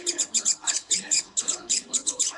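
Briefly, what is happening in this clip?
Baby Indian silverbill begging.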